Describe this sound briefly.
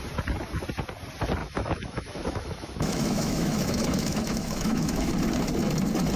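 Gale-force storm wind buffeting the microphone in uneven gusts.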